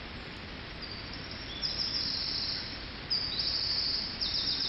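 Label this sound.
bird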